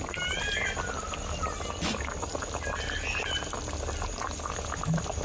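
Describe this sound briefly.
Potato-tomato curry simmering in an iron kadhai, with small scattered pops of bubbles.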